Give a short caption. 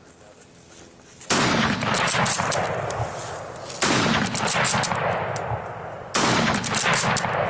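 A few small metallic clicks as the Mosin-Nagant bolt-action rifle is readied.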